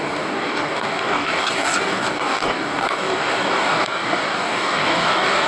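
Steady outdoor background hiss with a few scattered short, sharp clicks and taps, the clearest about three and four seconds in.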